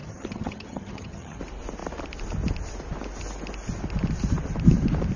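Footsteps crunching on snow while walking, a steady run of short crunches. A low rumble on the microphone builds up in the second half.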